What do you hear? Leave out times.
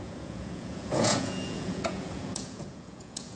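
Spangle film motif machine for non-hole hot-melt spangles running with a fast, even mechanical rhythm in stops and starts.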